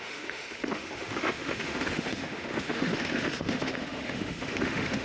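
Mountain bike descending a dry, dusty dirt trail: tyres crunching and skittering over loose dirt and stones, with a run of irregular clicks and clatter from the bike over bumps.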